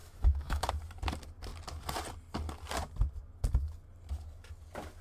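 A cardboard SP Authentic hockey card box being opened and its foil-wrapped card packs handled: irregular crinkling, rustling and light clicks.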